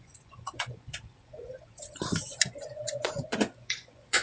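Close-up eating sounds: sips and swallows of water, then scattered wet clicks and squishes as fingers work rice in chicken afritada sauce, with a louder cluster of clicks near the end.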